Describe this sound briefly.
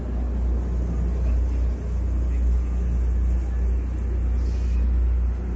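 Passenger boat's engine running steadily with a deep, constant drone, under an even rush of wind and water.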